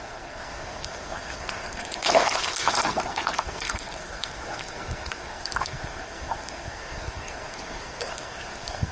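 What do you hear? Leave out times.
Hands splashing and sloshing in shallow muddy water while grabbing for fish, in irregular bursts.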